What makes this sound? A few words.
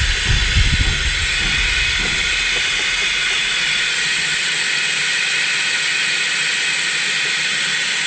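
oil extractor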